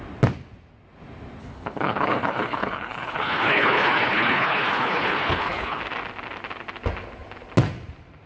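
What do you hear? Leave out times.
Aerial fireworks shells bursting in quick volleys of sharp bangs, with short lulls between volleys.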